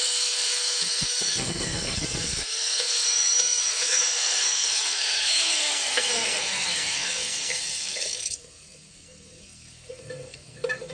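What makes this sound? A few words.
angle grinder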